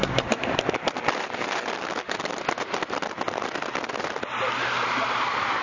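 Exhaust of a lowered BMW F30 3 Series popping and crackling as it drives alongside, a rapid irregular string of sharp pops. A rush of wind and road noise grows near the end.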